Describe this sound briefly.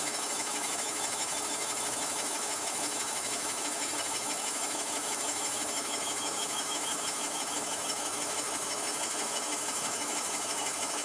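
A Kearney & Trecker horizontal mill feeding a brand-new slitting saw blade steadily through an aluminum water neck: a continuous, even cutting sound.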